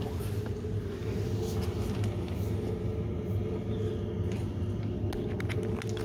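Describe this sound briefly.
Steady low mechanical hum in a small room.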